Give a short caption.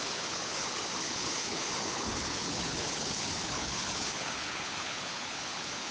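Ocean swell breaking on the shore.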